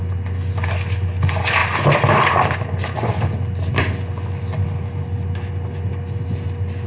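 A sheet of drawing paper rustling as it is picked up and handled, loudest between about one and two and a half seconds in, with a sharp click about three and a half seconds in, over a steady low hum.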